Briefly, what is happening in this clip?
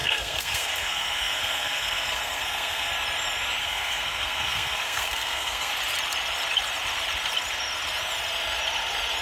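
Small electric drive motor and gearbox of a radio-controlled Bruder toy tractor whining steadily as it drives and pulls a roller over gravel, with a couple of sharp clicks.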